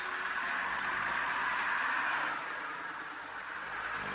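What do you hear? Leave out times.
Vintage single-deck bus driving past and away with its engine running and road noise.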